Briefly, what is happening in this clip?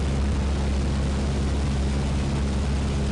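Aeronca Chief's four-cylinder Continental A-65 engine and propeller running steadily during the climb after takeoff: a constant low drone under heavy slipstream wind noise on an outside-mounted camera's microphone.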